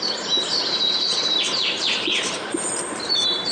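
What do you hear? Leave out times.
Small birds chirping and trilling in the background, with a few faint taps of a marker on a whiteboard.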